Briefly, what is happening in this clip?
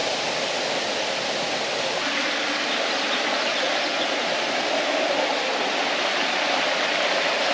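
Steady rush of a waterfall.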